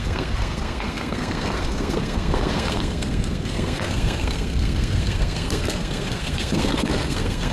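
Trek Marlin 5 mountain bike rolling over rough ground: a steady low rumble with scattered small clicks and rattles, and a few louder knocks near the end.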